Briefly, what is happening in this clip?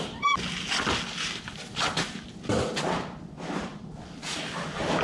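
Scattered metallic clicks and knocks from a socket and long breaker bar being fitted and heaved on to break loose a tight bolt under a hay mower's deck.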